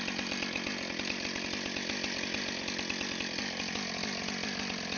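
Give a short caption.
Small two-stroke gas chainsaw running.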